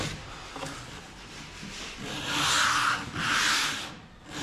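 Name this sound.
sandpaper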